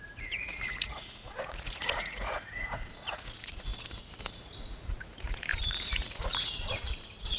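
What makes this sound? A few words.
frogs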